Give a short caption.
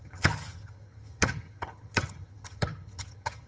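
Basketball bouncing on a concrete driveway as it is shot and dribbled.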